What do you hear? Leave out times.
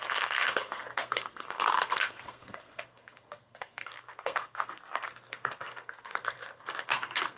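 Stiff plastic toy packaging crinkling and crackling as it is handled and pulled apart by hand to free a figure, in irregular bursts of small clicks and snaps.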